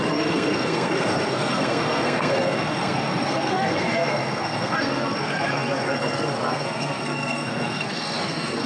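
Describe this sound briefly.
Outdoor ambience: a steady noisy background with a thin, continuous high-pitched whine.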